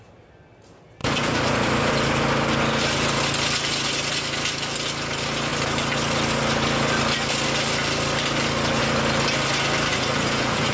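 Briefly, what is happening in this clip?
Portable rock crusher running: a 6.5 hp engine spins eight chain hammers in a steel drum, pulverizing quartz rock into fine powder, a loud, steady noisy clatter with the engine's steady hum underneath.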